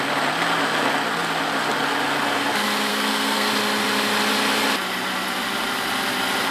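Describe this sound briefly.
Countertop electric blender running steadily, whirring through a runny ricotta cheesecake filling to blend it smooth.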